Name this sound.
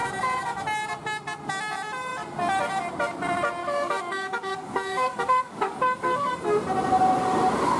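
bus horn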